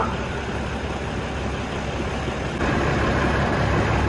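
Diesel engine of a stationary passenger train running steadily at idle, a low hum that grows louder and fuller about three seconds in.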